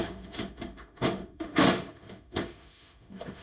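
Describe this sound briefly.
Hard plastic parts of a Ferplast Favola hamster cage knocking and clattering as they are handled and set in place on the cage base: a series of knocks.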